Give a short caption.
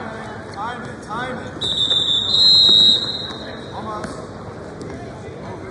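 Referee's whistle on a wrestling mat.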